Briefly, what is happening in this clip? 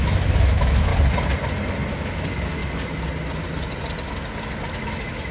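English Electric Class 37 diesel locomotive's V12 engine running as it draws away.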